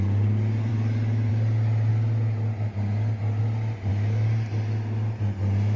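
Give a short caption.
Renault truck's diesel engine running hard under load as the truck pulls through deep mud.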